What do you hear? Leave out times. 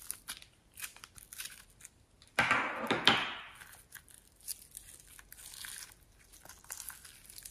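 Foam-bead slime (floam) being pried out of a plastic butterfly-shaped tray and squeezed between the fingers, giving an irregular crackling and tearing sound.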